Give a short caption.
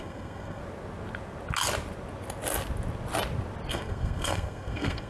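A Doritos tortilla chip coated in creamy dip being bitten and chewed.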